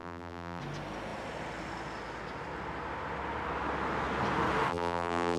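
Road traffic: a vehicle passing close by, its noise swelling to a peak about four and a half seconds in and then falling away.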